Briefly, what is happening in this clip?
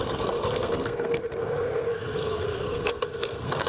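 Mountain bike rolling over a rough trail: steady tyre noise with the bike's rattling and ticking.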